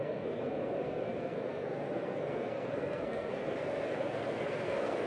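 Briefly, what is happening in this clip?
Shallow surf washing in over sand and foaming.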